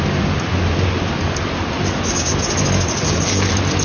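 A crowd of hummingbirds at feeders chipping and twittering: quick clusters of sharp, very high ticks and chirps, busiest near the middle and toward the end, over a low steady hum.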